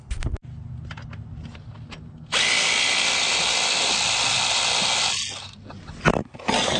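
Cordless drill with a triple-square bit backing out the oil feed line banjo bolt. It runs slowly at first, spins at full speed for about three seconds from around two and a half seconds in, then winds down. A knock comes near the start and a few more near the end.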